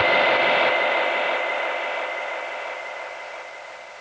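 Closing tail of a techno track: after the beat drops out, a hissing wash of noise with a faint steady tone fades away evenly, dying out about three and a half seconds in.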